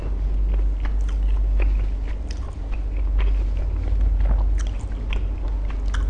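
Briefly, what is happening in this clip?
Close-miked chewing of durian sticky rice soaked in coconut sauce: wet mouth sounds with many small clicks, louder in a few stretches, with a wooden spoon scooping from the plastic tray now and then, over a steady low rumble.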